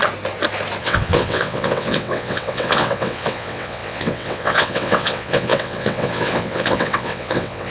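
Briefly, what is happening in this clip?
Screwdriver turning the screw that clamps a power transistor to an aluminium heatsink: irregular small clicks and scrapes of the blade in the screw head.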